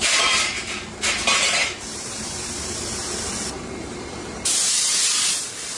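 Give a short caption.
Short bursts of compressed air hissing.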